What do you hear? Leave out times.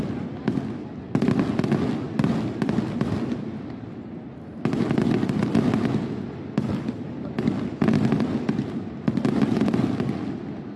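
Aerial fireworks display.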